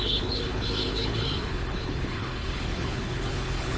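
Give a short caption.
Road vehicle and traffic noise: a steady low rumble.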